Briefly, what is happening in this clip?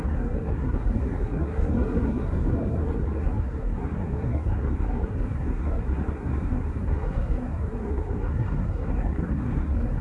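Steady low rumble of a car driving at road speed: tyre, road and engine noise, unbroken throughout.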